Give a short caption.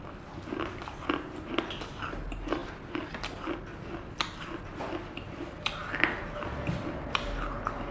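Biting and chewing fragments of a broken terracotta clay pot.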